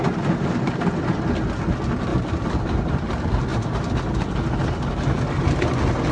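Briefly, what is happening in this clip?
Automatic car wash spraying water onto the car, heard from inside the cabin.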